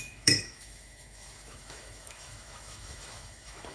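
A metal spoon set down on a small ceramic saucer, clinking twice in quick succession, the two clinks about a third of a second apart and ringing briefly.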